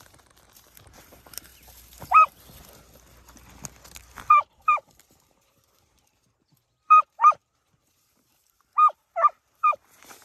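Beagle hounds giving short, sharp barks on a rabbit trail: about eight yelps, a single one and then pairs and a triplet, over faint footsteps in dry brush during the first half.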